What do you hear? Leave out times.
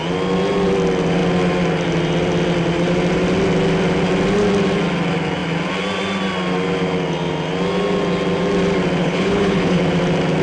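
Quadcopter's electric motors and propellers buzzing steadily in flight, the pitch wavering up and down as the throttle changes.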